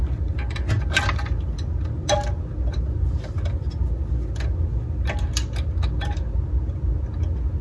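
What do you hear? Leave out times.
Small plastic clicks and rattles of wiring-harness connectors, bulb sockets and wires being handled and pushed onto the back of a C3 Corvette's instrument cluster.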